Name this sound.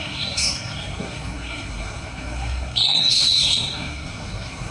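bird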